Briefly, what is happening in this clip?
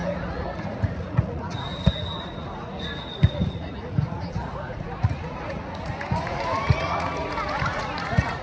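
A volleyball being struck by hands during a rally.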